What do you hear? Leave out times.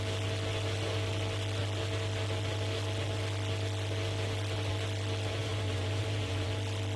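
Front-loading washing machine running with its drum tumbling the laundry: a loud, steady low motor hum with a few steady higher tones.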